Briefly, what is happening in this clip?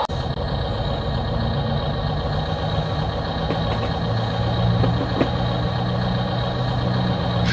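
Radio-controlled toy construction vehicles running.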